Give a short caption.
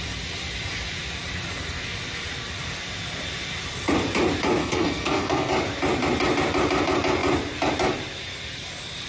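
Hand hammer striking a sheet-metal air dam on a car's front end.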